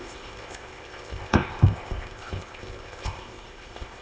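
A slotted spoon stirring rice, sausage and vegetables in a nonstick skillet, with two sharp knocks of the utensil against the pan about one and a half seconds in and a couple of lighter clicks later.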